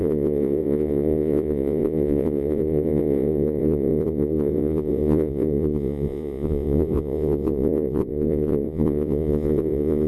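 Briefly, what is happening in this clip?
Car driving along a lane, heard through a camera mounted on its bonnet.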